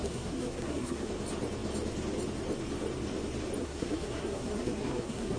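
A steady low hum runs throughout, with faint crisp snips of scissors cutting through fabric, about two a second, in the first half.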